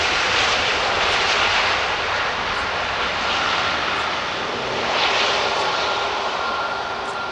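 Airbus A330 airliner's jet engines on its landing roll: a loud, steady rush of engine noise that slowly fades, with a faint steady whine coming in about halfway through.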